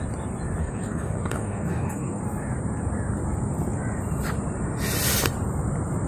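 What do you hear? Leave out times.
Outdoor ambience on a brushy jungle footpath.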